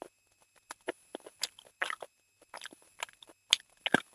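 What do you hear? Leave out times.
Close-up sounds of a person eating rice and chicken curry by hand. Irregular wet smacks and clicks of chewing come with the squish of fingers mixing rice on a plate.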